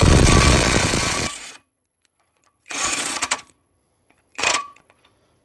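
Teccpo half-inch cordless impact wrench hammering in reverse for about a second and a half to break loose a bolt torqued to 225 ft-lb, then two short bursts of the wrench.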